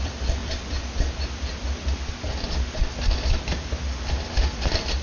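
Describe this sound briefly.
Ratchet wrench working a socket on the cylinder-head nuts of an AeroVee engine, tightening them to seat the head.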